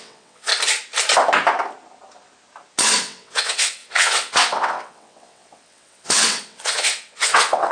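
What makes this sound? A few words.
air rifle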